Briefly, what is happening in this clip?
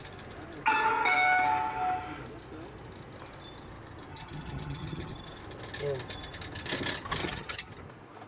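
Engine and road noise heard inside the cabin of a car driving slowly.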